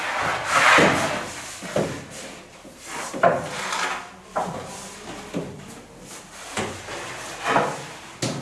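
Long wooden baker's peel scraping along the oven floor and knocking against the oven mouth and trays while baked loaves are pulled out of the oven: a run of irregular short scrapes and knocks, about one a second.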